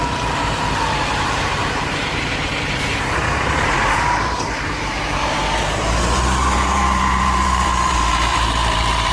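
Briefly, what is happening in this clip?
Combine harvester engine running steadily.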